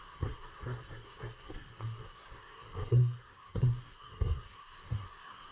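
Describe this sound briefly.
Footsteps on a wooden plank boardwalk, a run of irregular knocks and low thumps, over the steady rush of a shallow river flowing alongside.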